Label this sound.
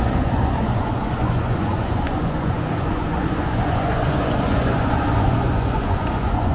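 road traffic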